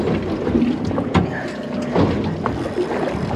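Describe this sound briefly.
Small boat adrift at sea, with water slapping the hull, wind on the microphone and scattered small knocks.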